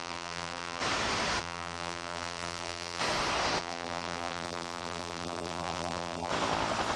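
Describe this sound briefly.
Helicopter running steadily.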